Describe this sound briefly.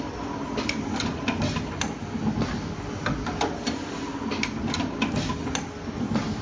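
Paper baking cup forming machine running, its forming mechanism giving a quick, uneven run of sharp clicks and knocks over a steady hum.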